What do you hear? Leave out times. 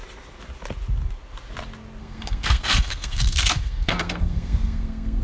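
Handling noise from a fabric bow decoy being fitted on a compound bow: a string of short rustling and scraping bursts with a few sharper clicks, over a low wind rumble on the microphone.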